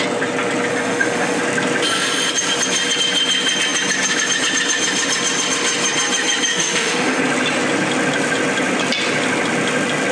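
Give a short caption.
Vertical band saw running and cutting through a thin-finned aluminum air-conditioning radiator, the blade rasping through the fins and tubes over a steady motor hum.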